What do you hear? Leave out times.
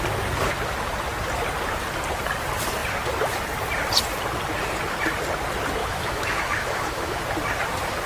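Shallow stony river running steadily around the wading angler.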